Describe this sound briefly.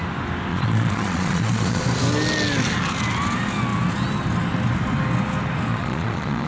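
HobbyZone Apprentice STOL S ultra-micro RC airplane's small electric motor and propeller whining in flight, the pitch rising and falling several times as it moves about, over steady low outdoor background noise.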